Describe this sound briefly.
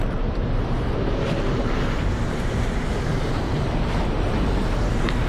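Street ambience: a steady low rumble of car traffic, with a car passing through the intersection.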